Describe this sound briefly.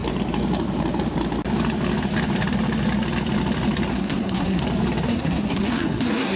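Classic muscle car's engine idling loudly.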